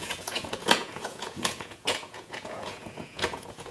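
Headset packaging being handled: scattered light taps and faint rustles of the cardboard box and its contents.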